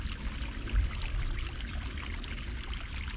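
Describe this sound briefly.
Water streaming and trickling steadily out of a pool sand filter's multiport valve, leaking past a spider gasket that is not yet seated.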